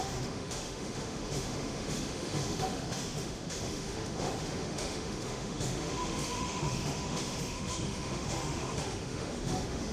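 New York City Subway R142A train rolling slowly along an elevated platform. Its wheels click over the rail joints in a steady rhythm over a continuous rumble, with a thin steady whine that fades out for a while midway.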